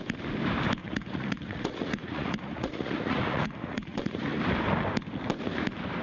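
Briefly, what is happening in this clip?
Fireworks display: aerial shells and rockets going off in a string of sharp bangs over continuous noise.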